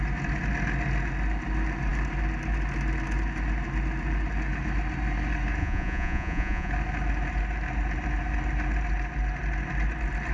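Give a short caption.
Kubota zero-turn mower's engine running steadily at an even pitch, with a strong low rumble.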